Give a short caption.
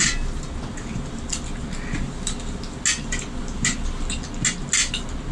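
A stainless-steel plate is handled and scraped clean with the fingers: scattered clicks and taps on the metal.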